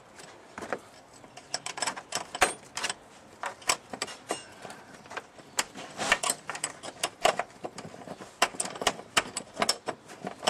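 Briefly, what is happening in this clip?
Irregular sharp metallic clicks and ticks of an Allen wrench working a small nut snug on a pedal's shoulder bolt, metal tapping on metal.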